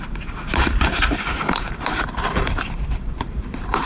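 Three small sharp clicks with faint rustling between them, the last click the loudest: hands pressing a small metal push-on retaining clip over a post on a plastic shift-boot trim panel and handling the leather boot.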